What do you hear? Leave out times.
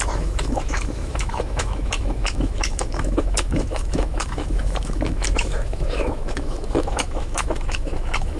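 Close-miked chewing and lip smacking of a person eating rice and fried fish by hand: a steady run of sharp, wet mouth clicks over a low hum.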